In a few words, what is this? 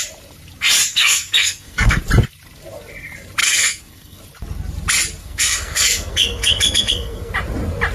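bulbul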